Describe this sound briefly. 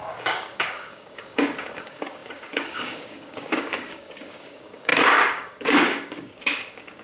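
Handling noises from a Bell Broozer motorcycle helmet on a tabletop: an irregular run of sharp clicks and hollow knocks as the visor is worked and the shell is turned and set down.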